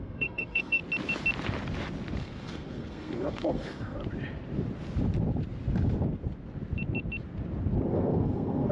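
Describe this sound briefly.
Steady wind on the microphone.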